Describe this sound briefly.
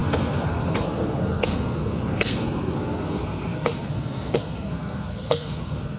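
Steady high-pitched insect drone over a low rumbling background, with about nine sharp, irregularly spaced clicks.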